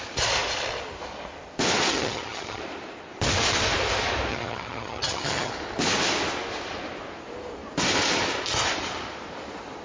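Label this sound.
fireworks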